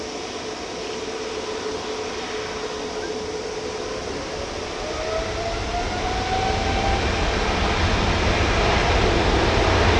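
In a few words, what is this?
jet engine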